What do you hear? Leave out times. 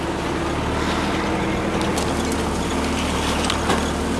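Austin Champ's engine running steadily as the open 4x4 drives over rough off-road ground, with a few sharp knocks and rattles from the vehicle bouncing on the track.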